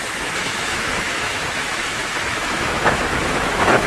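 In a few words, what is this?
firecrackers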